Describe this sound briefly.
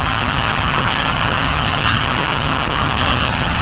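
Loaded coal train of open freight wagons rolling slowly out. A steady rumble of wheels on rail comes with many short clicks and clanks.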